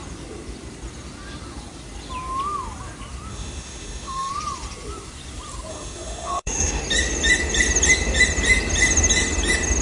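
Birds calling with short swooping whistled phrases about every two seconds. After an abrupt cut about two-thirds of the way through, insects take over, chirping steadily at a few pulses a second over a low rumble.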